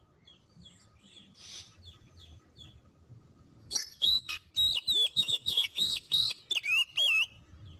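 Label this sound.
magpie-robin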